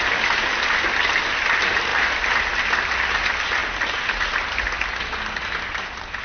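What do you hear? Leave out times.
Audience applauding a live orchestra performance, many hands clapping.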